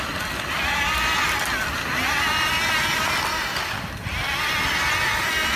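Toy remote-control dump truck's electric drive motor whining, its pitch rising and falling in repeated stretches about a second long, with a short dip about four seconds in.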